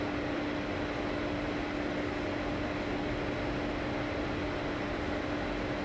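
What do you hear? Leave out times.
A steady hum over an even hiss from running equipment, unchanging throughout.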